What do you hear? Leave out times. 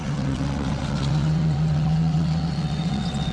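Hägglunds Bv206 tracked all-terrain carrier driving past through soft, boggy forest ground, its engine note rising and falling as it works.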